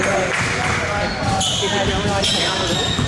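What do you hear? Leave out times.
Sounds of a basketball game in play in a gym: a ball being dribbled on a hardwood court and players' voices calling out, echoing in the hall.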